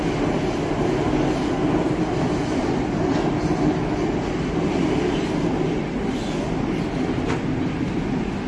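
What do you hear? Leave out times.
Steady rumble and wheel-on-rail noise of a metro train running through a tunnel, heard from inside the carriage.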